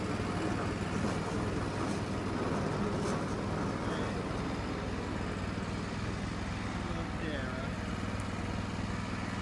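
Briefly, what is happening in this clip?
Lawn mower engine running steadily at a constant speed.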